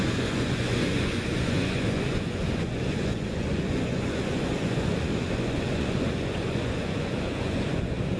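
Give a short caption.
Ocean surf breaking on a rocky reef, a steady rushing roar, with wind buffeting the microphone.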